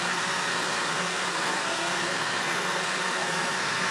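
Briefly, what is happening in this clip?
Large leaf blower running steadily, a loud even rush of air with a faint low hum underneath, blowing a basketball up into the air.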